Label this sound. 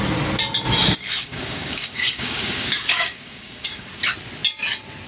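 stirring pot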